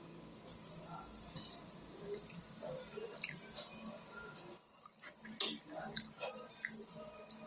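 Crickets trilling steadily in a high, unbroken tone, much louder from about five seconds in. Faint clicks and mouth sounds of eating by hand come through underneath, with one sharp click about five and a half seconds in.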